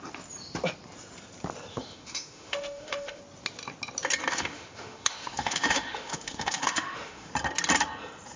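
Car jack being pumped by hand to lift the car, its handle and mechanism clanking and clicking with each stroke. The clanks are light at first and grow louder from about three and a half seconds in, coming roughly once a second.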